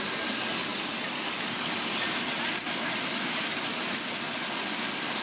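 Bubble-type vegetable washing machine running: water in its stainless-steel tank churning and bubbling with a steady rushing noise as vegetables tumble through it.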